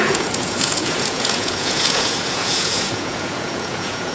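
Flux sizzling and crackling under a hot soldering iron tip as solder is melted along a stained-glass seam: a faint, bubbly noise of many small pops with short spells of hiss.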